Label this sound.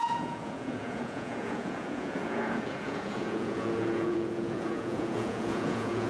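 subway train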